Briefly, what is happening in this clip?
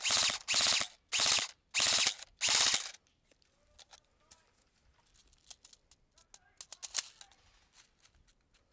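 Airsoft electric rifle (a G&P MK18 Mod 1 AEG) firing in bursts.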